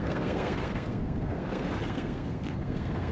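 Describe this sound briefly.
Shallow surf washing and sloshing over sand and kelp, with wind noise on the microphone.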